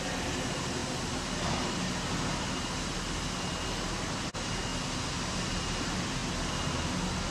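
Steady station noise as a Great Western Railway Turbo diesel multiple unit runs into the platform, with a faint low engine hum under it. The sound cuts out for an instant about halfway through.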